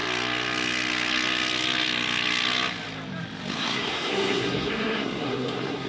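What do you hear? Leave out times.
Side-by-side off-road buggy's engine passing and pulling away under throttle. Its pitch falls as it goes by.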